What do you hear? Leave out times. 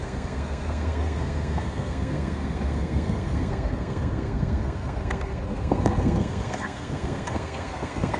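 Vehicle engine and road noise heard from inside the cabin while driving: a steady low rumble with a faint engine drone and occasional small knocks.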